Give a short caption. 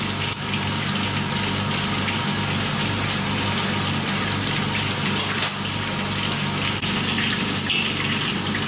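Chicken deep-frying in a wok of hot oil, sizzling steadily over a loud, steady low machine hum.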